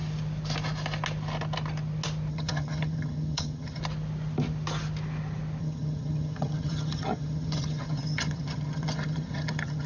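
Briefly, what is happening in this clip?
Stickers being peeled from a sheet and pressed onto paper planner pages by hand: scattered light clicks, taps and short paper rustles over a steady low hum.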